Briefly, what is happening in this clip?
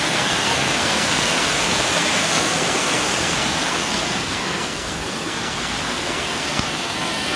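Steady rush of creek water cascading over rocks into pools.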